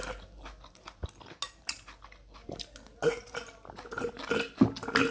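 Close-miked eating sounds: chewing, with a metal spoon clicking and scraping against a plate in many short sharp clicks that come thicker in the second half.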